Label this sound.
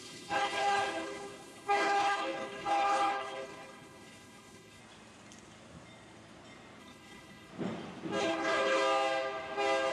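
train horn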